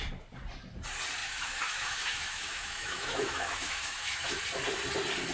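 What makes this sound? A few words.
water tap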